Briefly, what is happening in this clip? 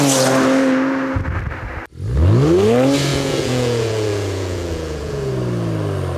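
Exhaust of a 2016 Infiniti Q50 Red Sport's 3.0-litre twin-turbo V6, fitted with a cat-back system with a non-resonated X-pipe and 10-inch sport mufflers.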